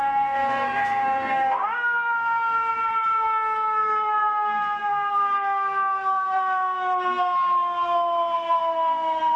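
Fire engine's mechanical siren (Federal Q type) winding down, spun sharply back up in pitch about one and a half seconds in, then left to coast slowly down again.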